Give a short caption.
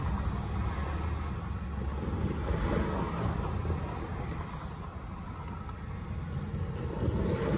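Highway driving noise: tyres on concrete interstate pavement and a steady low engine and road rumble.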